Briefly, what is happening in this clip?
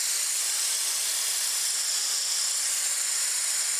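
Compressed air hissing steadily through a small nozzle and venturi line.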